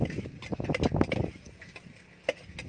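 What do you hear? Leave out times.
Irregular metallic clicking and knocking as a spoon works inside a steel tumbler, mixing food, over low rumble.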